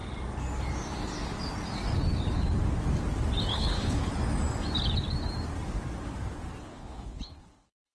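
Outdoor ambience: a few birds chirping over a steady low rumble, which cuts off suddenly near the end.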